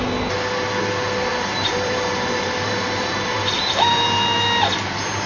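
Creality Ender-5 Plus 3D printer auto-homing: its stepper motors whine as they drive the print head, in steady tones that stop and restart, jumping to a higher pitch for about a second around the middle before dropping back.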